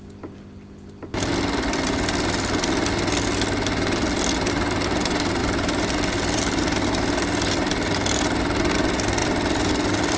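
A steady, dense mechanical running noise over a low hum, like a motor or machine running. It starts suddenly about a second in and cuts off abruptly at the end.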